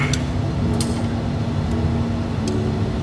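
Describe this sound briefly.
A recurve bow shot.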